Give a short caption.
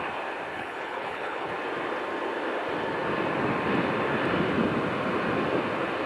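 Diesel train approaching, its rumble and rail noise growing steadily louder.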